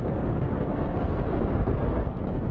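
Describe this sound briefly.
Honda Hornet 600's inline-four engine running steadily at highway speed, heard from a camera mounted on the motorcycle, under heavy wind noise on the microphone. The engine note drifts a little up and down as the throttle changes.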